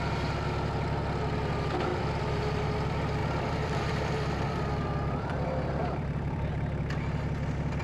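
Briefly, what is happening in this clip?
Off-road vehicle engines running steadily while a stuck Suzuki Vitara is pulled out on a rope.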